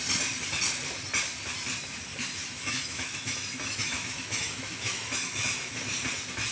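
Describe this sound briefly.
A loaded freight train's new gondola wagons roll past with the brakes applied. The wheels clatter over the rail joints under a steady, high-pitched noise of braking.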